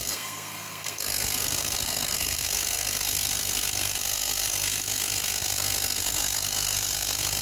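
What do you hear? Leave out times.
Bench grinder wheel grinding down the hex head of a steel bolt spun against it in a cordless drill: a loud, steady hiss of metal on the abrasive wheel over the grinder's hum.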